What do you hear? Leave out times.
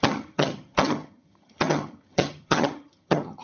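Repeated hard blows of a white flexible tube beaten down onto mattresses.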